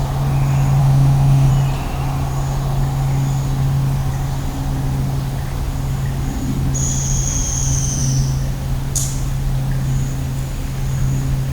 Union Star Rd, West Fork, AR, USA - Late Afternoon under a bridge
Lazy, late afternoon recording from under a bridge as day turns into evening in West Fork, Arkansas. It's about 88 degrees F. There's a small stream running through the large, open-ended concrete box of the bridge. Birds, insects, surprising frogs in the middle, evening cicada chorus starting to come on at the end of the recording. Occasional cars driving overhead and distant propeller planes.
Arkansas, United States